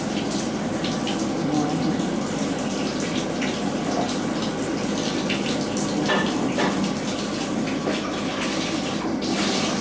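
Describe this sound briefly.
A French bulldog licking a fabric dog bed: wet lapping and smacking in short, irregular clicks.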